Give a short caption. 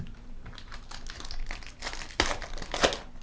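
Foil wrappers of 2018 Prizm football card packs crinkling and being torn open by hand, in irregular bursts of rustling and crackling throughout.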